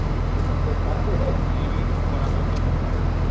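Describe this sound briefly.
Coach bus engine idling with a steady low hum, with people's voices in the background.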